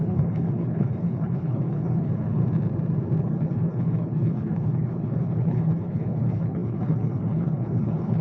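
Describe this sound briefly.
Steady in-cabin drone of a Boeing 777-200ER in cruise: GE90 engine noise and airflow rush heard from inside the passenger cabin.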